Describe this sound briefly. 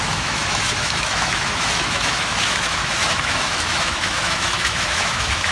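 Small fountain jets splashing into a shallow pool: a steady rush of water, with a low rumble underneath.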